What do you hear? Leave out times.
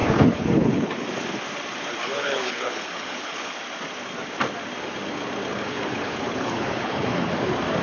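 Cars arriving on a paved forecourt: engine and tyre noise under people talking.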